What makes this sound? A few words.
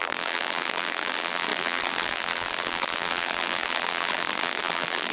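river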